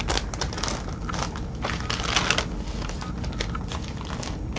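Plastic zip-top bags and fabric crinkling and rustling as they are handled and moved: a run of small, irregular crackles.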